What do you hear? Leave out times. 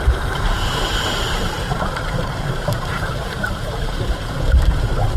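Underwater sound through a camera housing: a scuba diver's regulator breathing.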